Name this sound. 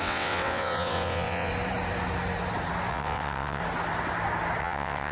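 engine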